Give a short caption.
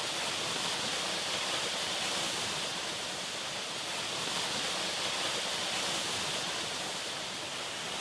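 Stream rushing steadily, a continuous wash of flowing water.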